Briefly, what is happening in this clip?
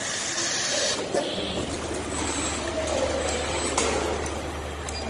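Automatic gang saw blade welding machine at work.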